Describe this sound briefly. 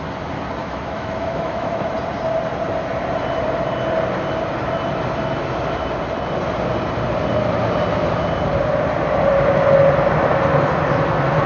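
A large vehicle passing by.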